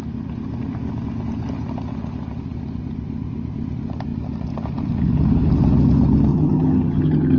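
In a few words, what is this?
car exhaust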